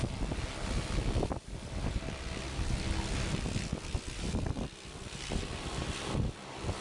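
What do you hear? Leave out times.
Pressure washer jet blasting dirt off a mini excavator's rubber tracks and undercarriage: a loud, steady spray hiss, with wind buffeting the microphone.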